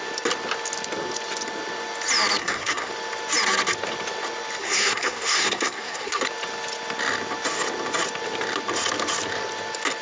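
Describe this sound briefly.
Cordless drill-driver running in repeated short bursts, driving screws into a wooden frame, with knocks and clunks of the boards being handled in between.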